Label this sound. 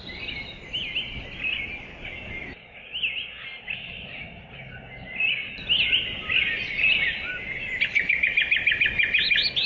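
bird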